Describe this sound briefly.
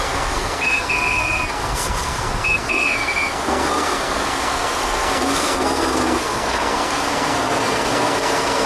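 Tatra 8x8 trial truck's diesel engine working hard under heavy load as it climbs a steep dirt bank, its revs rising and falling over and over.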